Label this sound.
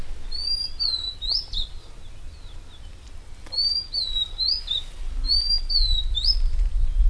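bird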